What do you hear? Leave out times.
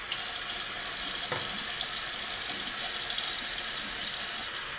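Bathroom sink faucet running into small plastic cups of paint and dish soap, filling them so the soap foams into bubbles.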